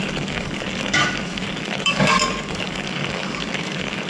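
A steady, faint sizzling hiss from the pot of layered biryani rice on the heat, with two light metal clinks of a spoon, about one and two seconds in.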